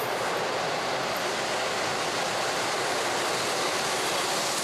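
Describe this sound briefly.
Keihan electric trains in an underground station.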